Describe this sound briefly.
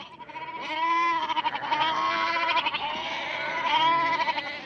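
A large herd of goats bleating, many calls overlapping almost without pause.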